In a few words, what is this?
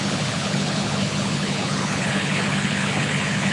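airplane engine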